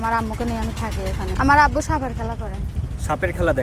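A woman talking, over a steady low rumble.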